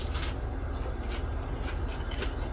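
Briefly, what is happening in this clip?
Bite into a crispy breaded, cream-cheese-stuffed jalapeño popper and chewing, heard as a few faint crisp crunches over a steady low hum.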